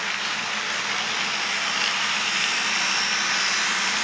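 HO scale model diesel locomotives passing close on the track: a steady whirring running noise of motors and wheels on rail, growing a little louder as the engines go by.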